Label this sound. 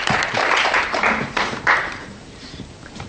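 applause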